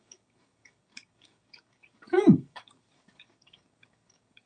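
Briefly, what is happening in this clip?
Crispy cream wafers being chewed: scattered small, sharp crunches.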